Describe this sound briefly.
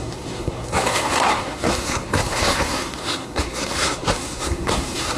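Scattered light clicks and knocks with a few short rustling swishes, the sounds of hands and kitchen things being handled at a counter and sink.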